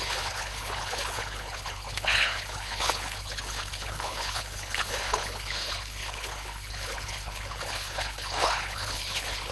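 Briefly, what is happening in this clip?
River water lapping at the shore, with rustling and scuffing of someone scrambling up a dirt bank through dry grass and clawing at the earth.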